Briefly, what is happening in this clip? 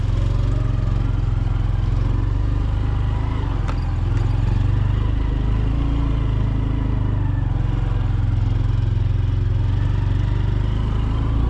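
Motorcycle engine running steadily at an even speed while riding, a constant low drone with a light rattle.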